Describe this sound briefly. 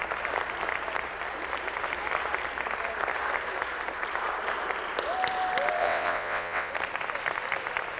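Audience applauding.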